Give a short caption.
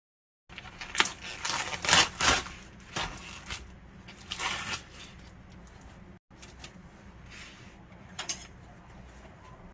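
Paper towels and thin plastic gloves rustling and crinkling as raw pork strips are pressed dry by hand.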